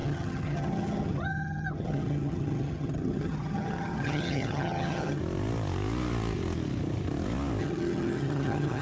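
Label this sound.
ATV engine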